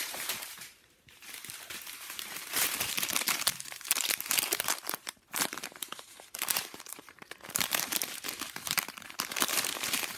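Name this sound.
plastic bag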